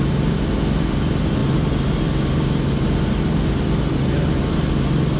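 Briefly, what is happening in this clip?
Helicopter in flight: a loud, steady drone of engine and rotor with a strong low hum, unchanging.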